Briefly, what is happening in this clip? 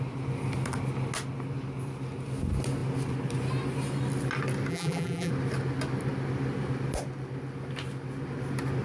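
Handling of a plastic DVD case and disc and a portable DVD player: a string of sharp plastic clicks and snaps as the disc is taken out of its case and loaded into the player.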